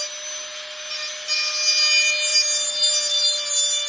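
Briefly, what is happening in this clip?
Rotary carving handpiece running with a steady whine while its small burr grinds wood along the edge of a carved bird's tail feather; the scratchy grinding rises and falls as the bit is moved along.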